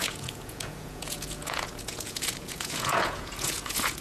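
Plastic wrapping and bubble wrap crinkling and crackling in the hands as a puzzle-cube box is unwrapped. It comes in irregular bursts, the loudest about three seconds in.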